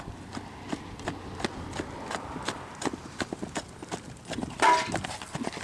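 Horse's hooves clip-clopping in a long, uneven run of hoofbeats. A brief, loud, pitched cry cuts in a little over halfway through.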